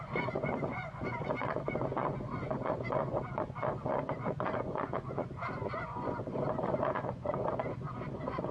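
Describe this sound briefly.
A flock of waterbirds calling.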